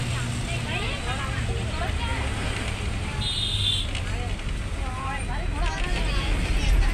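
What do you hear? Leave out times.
City bus in motion, heard from inside at the front: a steady low engine hum with road and traffic noise, under indistinct voices.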